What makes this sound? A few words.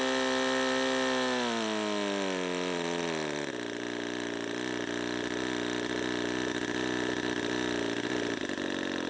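model engine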